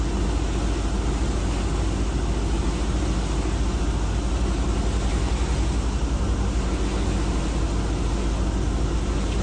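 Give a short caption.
Steady, loud engine drone from a crew launch boat running at speed alongside a moving ship.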